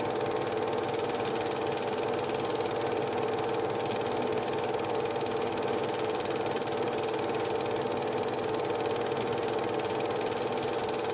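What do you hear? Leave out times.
Cine film projector running: a steady mechanical whir with a fast, even clatter from the film transport.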